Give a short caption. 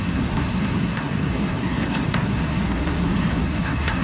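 Light metallic clicks and ticks of a hex key turning the small leveling screws of a quartz bar holder as they are run all the way in, over a steady machine hum.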